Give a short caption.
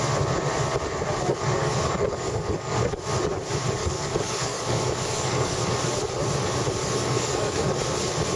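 Motorboat running at speed: a steady engine drone mixed with rushing water from the wake and wind buffeting the microphone.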